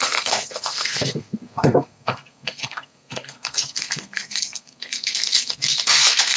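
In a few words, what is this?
plastic wrapper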